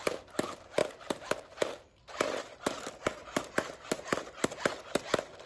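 Six-wheeled remote-control stunt car running on concrete: a quick, uneven series of sharp clacks, about three to four a second, over a steady hiss, with a short break a little after one and a half seconds in.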